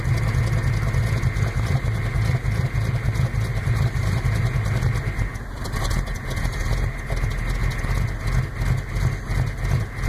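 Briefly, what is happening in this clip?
1984 Chevrolet Blazer's engine idling steadily from a cold start, heard at the tailpipe.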